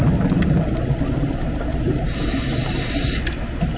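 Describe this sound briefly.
Underwater sound of a scuba diver breathing through a regulator.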